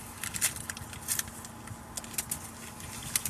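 Eating in a car: chewing and the crinkle of a paper food wrapper, heard as many small scattered clicks, over the steady low hum of the car cabin.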